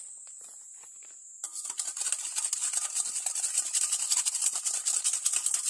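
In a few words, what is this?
knife chopping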